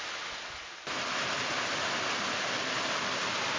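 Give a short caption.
Waterfall water rushing steadily.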